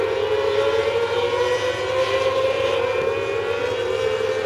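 Mini sprint car engines running at high revs as a pack of cars races past. It is a high, steady engine note that swells slightly and then eases off.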